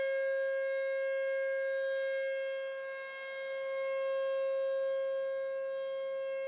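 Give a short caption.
American Signal T-128 outdoor warning siren sounding a steady, unbroken tone for its monthly test. The loudness swells and dips as the rotating horn sweeps past and away.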